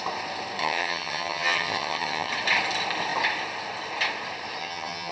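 Dresden NGT D8DD tram's wheels knocking over the rail joints as it rolls slowly past: about six sharp clacks, roughly one a second, over a steady hiss.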